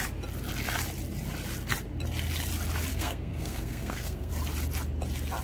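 Hands kneading and squeezing a minced beef and onion seekh kebab mixture in a glass bowl: soft, wet squelching strokes about once a second.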